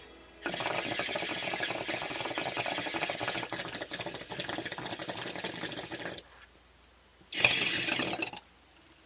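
Bong water bubbling and hissing as a long hit of about six seconds is pulled, then a second, short pull of about a second.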